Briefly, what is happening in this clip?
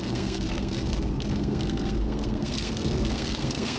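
Rain pelting a moving car's windshield and body in a thunderstorm, in loud surges.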